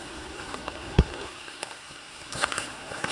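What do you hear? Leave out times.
Footsteps crunching on loose gravel, uneven and getting busier after a brief lull.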